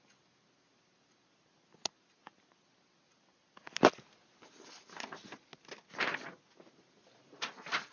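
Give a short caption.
Sheets of paper being handled and swapped on an upholstered seat.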